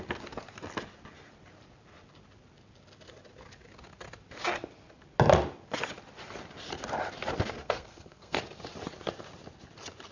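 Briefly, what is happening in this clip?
Paperback book pages rustling and crinkling in short, irregular bursts as they are handled and folded, with snips of scissors cutting into the page edges.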